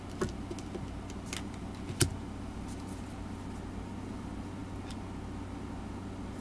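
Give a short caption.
Tarot cards being shuffled and handled.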